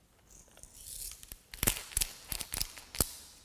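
Salt being shaken from a clear plastic tube onto wet watercolour paper: a soft hiss of sprinkling grains, then a series of sharp rattling shakes, the loudest about one and a half and two and a half seconds in.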